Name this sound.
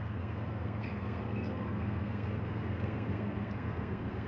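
freight train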